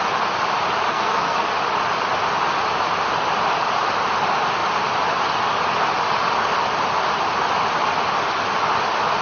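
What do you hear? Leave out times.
A shallow mountain stream rushing steadily over rocks.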